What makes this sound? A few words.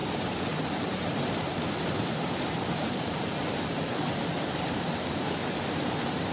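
waterfall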